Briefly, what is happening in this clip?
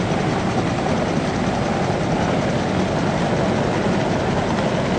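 Gauge 1 model train, an A3 locomotive 60103 hauling teak coaches, running along a raised outdoor track. The wheels make a steady running noise on the rails.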